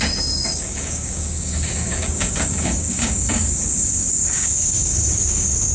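Steady high-pitched drone of insects, with a few faint ticks a couple of seconds in.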